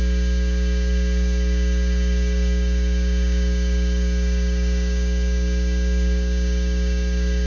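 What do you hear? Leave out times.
Steady low electrical hum and nothing else: mains hum on the recording, with no arena sound to be heard.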